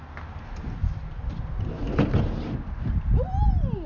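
A plastic folding table knocking and scraping against a pickup truck's bed as it is pushed in, with uneven rumbling knocks and the loudest knock about two seconds in.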